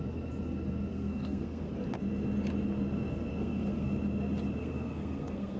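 Cabin noise of an Airbus A321 airliner with its jet engines running: a steady low rumble and hum under two steady high whining tones, one of which sinks slightly in pitch in the last couple of seconds. A single sharp click comes about two seconds in.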